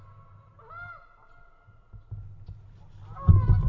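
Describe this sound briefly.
Geese honking repeatedly, with calls coming in clusters and overlapping as if from several birds.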